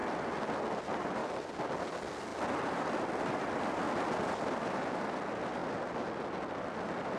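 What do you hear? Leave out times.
Wind rushing and buffeting on the microphone of a moving motorcycle, with the bike's engine running underneath.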